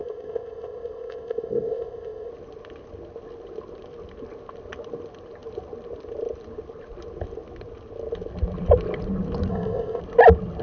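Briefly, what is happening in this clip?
Muffled underwater sound through a camera's waterproof housing: water swishing.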